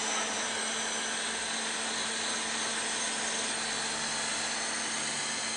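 A hot-air blower running steadily: an even rush of air with a thin high whine, blowing heat onto a power supply's metal case.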